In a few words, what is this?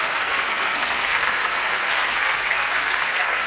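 audience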